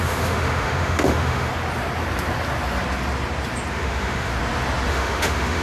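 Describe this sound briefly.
Hand tools clicking against the outboard's carburetor.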